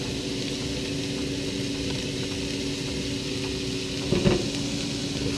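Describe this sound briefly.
Diced vegetables sizzling steadily in hot coconut oil in a stainless steel pot.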